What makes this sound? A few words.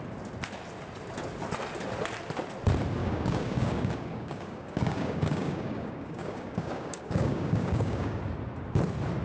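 explosions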